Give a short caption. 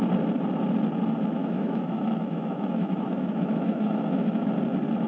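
A steady, even rumbling drone, strongest in the low range, with no beats, strikes or changes in pitch.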